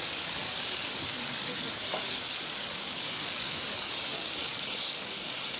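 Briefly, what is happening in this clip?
Fajita peppers, onions and meat sizzling steadily on a flat-top griddle.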